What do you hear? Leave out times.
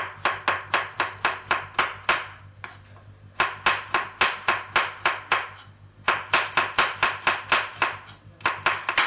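Kitchen knife slicing shallots on a wooden cutting board.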